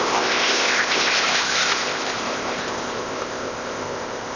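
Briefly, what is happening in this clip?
Holden Adventra driving slowly past through wet mud.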